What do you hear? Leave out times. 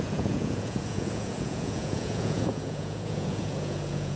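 Wind buffeting the microphone on a moving bicycle, mixed with road traffic.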